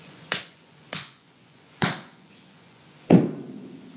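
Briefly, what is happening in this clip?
A series of sharp clicks and knocks, about six of them spaced irregularly.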